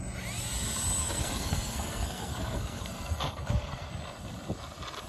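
Wind buffeting the microphone, a steady low rumble, with a couple of faint clicks about halfway through.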